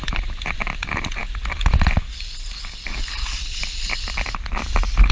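Aerosol spray-paint can hissing in short bursts as white primer coats a plastic duck decoy. Two low rumbles on the microphone, one a little over one and a half seconds in and one near the end, are the loudest sounds.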